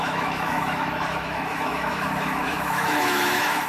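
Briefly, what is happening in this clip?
Straw chopper running steadily, its motor humming under the rushing noise of its blades shredding dry rice straw. The chopping noise swells loudly a few times as armfuls of straw are pushed in.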